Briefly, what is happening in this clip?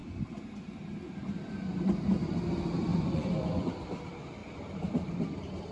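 Adelaide Metro Bombardier Flexity Classic tram approaching and passing close by.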